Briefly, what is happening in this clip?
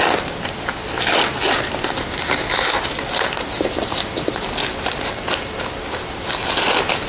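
Crumpled printed-paper packing crinkling and rustling as it is pulled out of a cardboard box and handled, in irregular spells with a few sharp crackles.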